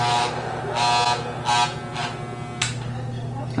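Electric hair clippers with a number three guard buzzing steadily, with several short, louder bursts in the first couple of seconds as the blades are tried on the hair.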